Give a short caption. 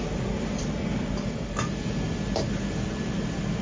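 Metal spatula stirring and scraping in a wok as meat and long beans stir-fry, with irregular sharp clinks of metal on metal over a steady low rumble.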